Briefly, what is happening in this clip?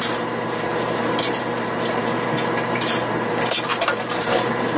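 Loose steel bolts, washers and nuts clinking as hands sort through them and set them on a sheet-steel stand panel: a string of separate small clicks and knocks.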